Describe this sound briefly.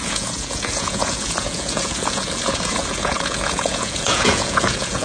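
Okra and meat stew in thick tomato sauce simmering in a pot over medium heat, bubbling with irregular pops of bursting bubbles.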